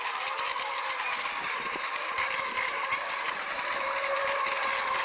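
Electric FSR-E racing model boats running at speed: a steady, loud motor whine over a rushing hiss.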